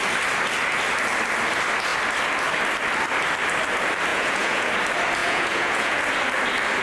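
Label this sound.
applause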